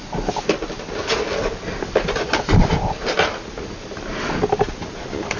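Clear plastic blister tray holding headphones crackling and clicking as it is handled and bent. There is a dull thump about two and a half seconds in.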